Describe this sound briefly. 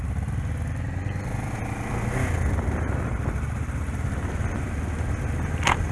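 Kawasaki sport motorcycle's engine running while riding, heard from the rider's helmet with wind noise.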